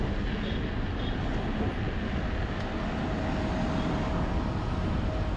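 Steady wind rumble on an action camera's microphone, with tyre and street noise, while riding an electric scooter slowly through city traffic.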